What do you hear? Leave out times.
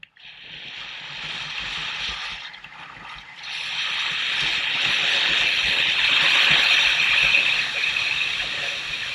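Skis running fast over wind-crusted glacier snow.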